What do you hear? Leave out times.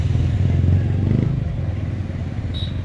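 Vehicles creeping past close by amid a talking crowd.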